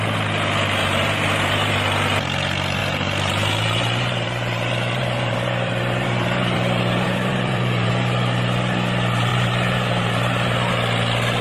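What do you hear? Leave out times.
Tractor engine sound running steadily at a low, even pitch.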